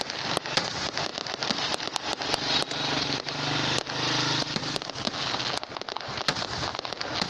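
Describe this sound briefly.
Fireworks display: a continuous barrage of aerial shell bursts, many sharp bangs overlapping with no pause.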